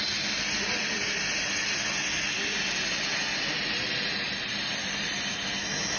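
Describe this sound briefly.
Handheld fiber laser welding head running along a tube-to-plate joint: a steady hiss of shielding gas blowing from the nozzle over the weld, with a faint low machine hum underneath.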